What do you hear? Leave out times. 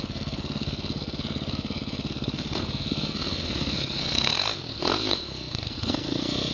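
KTM enduro motorcycle engine running close to the microphone on a forest trail, its pitch rising and falling as the throttle is worked.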